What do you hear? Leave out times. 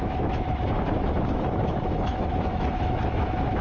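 A boat's motor running steadily with a constant whine, and light irregular ticking over it.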